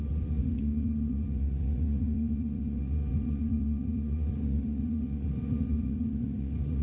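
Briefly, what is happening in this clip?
Cabin noise inside an Embraer E190 airliner in flight: a steady rush of jet engine and airflow noise with a strong steady low hum and fainter higher steady tones above it.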